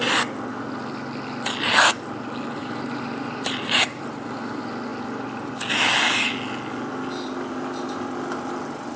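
Hydrafacial machine's suction pump running with a steady hum while a diamond dermabrasion handpiece works over facial skin. Four short bursts of sucking hiss come from the tip drawing in air and water.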